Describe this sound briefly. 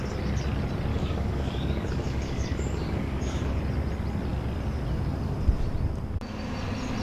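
Kinner B-2 Sportwing in flight, its five-cylinder Kinner B-5 radial engine and propeller running steadily as the plane approaches.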